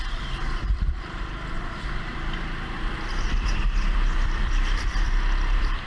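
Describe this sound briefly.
Go-kart running at speed around a track.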